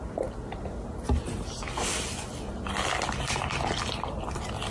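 A single thump a little over a second in, then a second or so of faint crackling and crunching.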